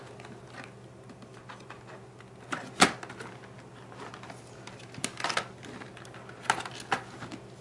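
Scattered plastic clicks and knocks of a laptop casing being handled and turned over. The loudest is a sharp knock about three seconds in, with a few more clicks in the second half.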